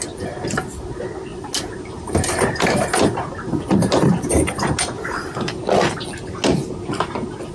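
Irregular knocks and clunks, several a second at times, over a low steady background.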